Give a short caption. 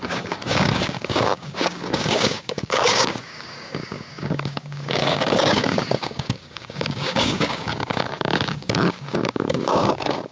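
Handling noise: irregular rustling, crackling and scraping as the phone's microphone rubs against whatever is covering it.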